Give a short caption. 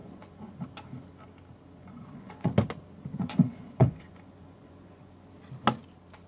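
Scattered metallic clicks, clinks and knocks of hand work at a single-stage reloading press: the seating die being adjusted, the press handle cycled to seat a bullet in a 224 Valkyrie case, and the loaded round handled.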